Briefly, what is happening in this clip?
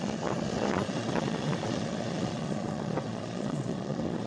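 Large articulated tractor's turbo diesel engine working under load pulling a tillage implement: a steady engine drone, with wind gusting on the microphone.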